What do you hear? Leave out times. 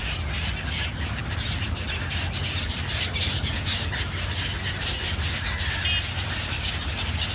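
A flock of gulls squawking and calling as they fly over and around the water.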